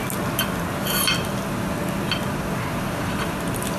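A few light clicks and a small clink from a hot glue gun and cable connector being worked by hand, over a steady low hum.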